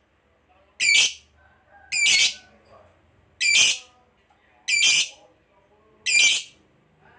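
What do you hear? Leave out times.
A lovebird calling in a steady rhythm.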